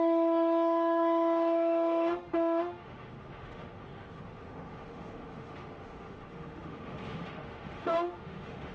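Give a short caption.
Bus horn sounding.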